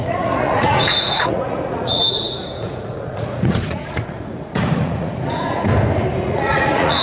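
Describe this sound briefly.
Volleyball being played in a school gymnasium: the ball is struck several times with sharp slaps and thuds, among shouts and cheers from players and spectators.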